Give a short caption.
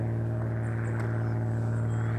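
A steady engine drone at one unchanging pitch.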